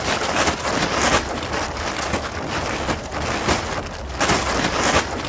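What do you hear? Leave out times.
Plastic sheeting crinkling and rustling in irregular bursts as it is handled and blown about, over a steady low wind rumble.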